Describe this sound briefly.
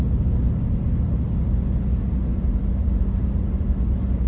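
Triumph Stag V8 engine running steadily at cruising speed, heard from inside the cabin, with a constant drone of tyre and road noise.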